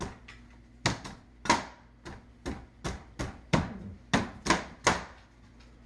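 Meat cleaver chopping into a coconut's fibrous husk: a run of sharp, uneven chops, about two or three a second.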